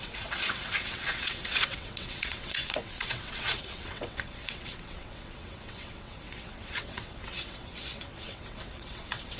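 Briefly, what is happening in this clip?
A sheet of paper being folded and creased by hand.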